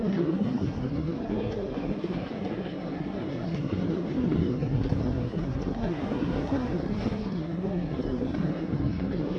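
Wind buffeting the microphone over choppy sea, mixed with water sloshing and splashing around a sea kayak as it is paddled through the swell. A steady rushing noise with no distinct strokes standing out.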